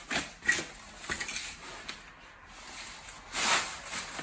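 Rustling and a few light knocks of someone rummaging through a bag, with a louder rustle about three and a half seconds in.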